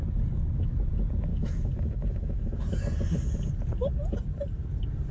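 Car driving on a wet, flooded road, heard from inside the cabin: a steady low rumble of engine and tyres, with a brief hiss of tyres through water about three seconds in.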